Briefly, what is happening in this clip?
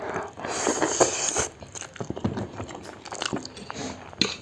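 Close-up eating sounds of spicy instant noodles: irregular slurping, chewing and biting, with short clicks of chopsticks against the plates.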